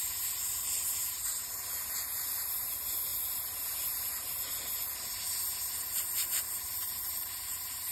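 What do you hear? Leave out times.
Airbrush spraying paint: a steady close hiss of compressed air and atomised paint.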